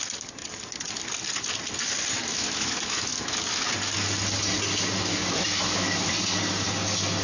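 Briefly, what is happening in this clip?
Rustling and crinkling of plastic food packaging and handling noise.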